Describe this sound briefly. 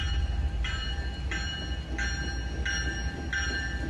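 MBTA commuter rail train approaching and running past along the platform.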